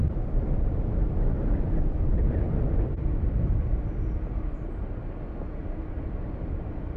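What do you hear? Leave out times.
Car driving over a rough dirt track: a heavy low rumble of engine and tyres.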